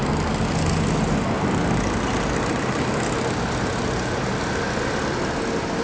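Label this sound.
traffic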